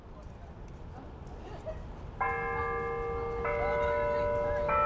Muhlenberg College, West Chew Street, Allentown, PA, USA - Haas Bell Tower Outside of Egner Chapel
The 10AM bells ring from the Haas building. They can be heard outside the Egner Memorial Chapel during finals week at Muhlenberg College.
10 December 2014, 09:59